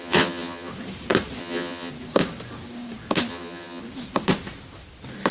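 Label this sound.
punch needle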